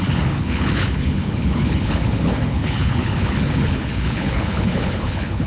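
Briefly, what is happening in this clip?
Wind buffeting the microphone over small waves washing onto a sandy shore.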